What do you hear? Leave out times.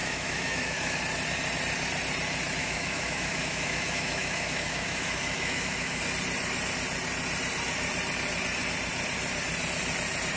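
Willys Jeep's engine idling steadily while its front-mounted winch reels it forward along a taut line, with a steady high whine over the engine.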